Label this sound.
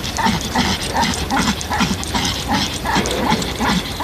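dog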